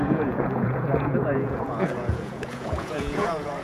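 Many voices of people in the water talking and calling over one another, with water sloshing around them.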